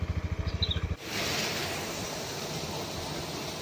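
An engine idling with a quick, even pulse, which cuts off abruptly about a second in. A steady outdoor rushing noise follows.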